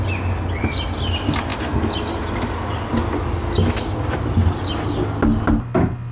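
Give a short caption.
Outdoor ambience with small birds chirping.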